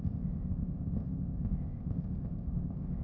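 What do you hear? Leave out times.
Bicycle riding over a rough, broken dirt track, picked up by a camera on the bike.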